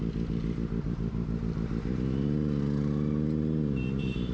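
Benelli 600i's four-cylinder engine running under the rider as the bike moves; the engine note pulses at first, then smooths out and holds steady from about two seconds in, dipping briefly in pitch near the end.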